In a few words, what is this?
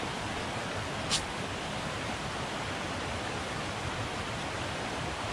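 stream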